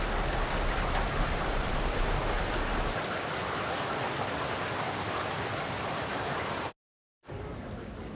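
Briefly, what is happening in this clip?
Steady rain falling, an even hiss in three stretches broken by two short silences.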